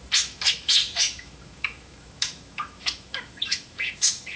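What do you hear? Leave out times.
Budgerigar chattering.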